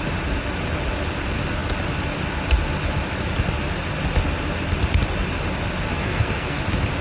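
A few scattered keystrokes and clicks on a computer keyboard, sharp and sparse, over a steady low hiss.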